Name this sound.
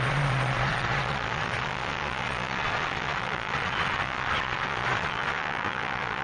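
ambient noise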